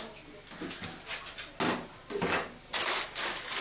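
Sharp knocks and clatter of household objects being handled and set down. The loudest knock comes a little under two seconds in, another follows about half a second later, and a hissy rustling noise runs through the last second.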